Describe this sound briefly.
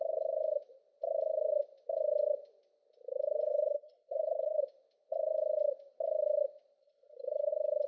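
European turtle dove singing.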